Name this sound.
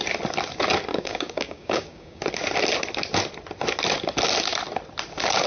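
plastic bag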